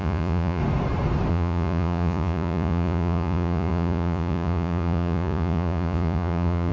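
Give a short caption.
Steady cabin noise inside a Boeing 777-300ER airliner in flight: an even, low rumble of engines and airflow. A few faint light clicks come through now and then.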